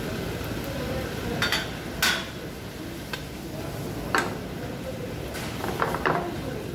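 Metal spoon clinking and scraping against a frying pan as a stir-fry is tossed and stirred, about six sharp clanks with the loudest a little past two seconds and past four seconds in. A steady low rush runs underneath.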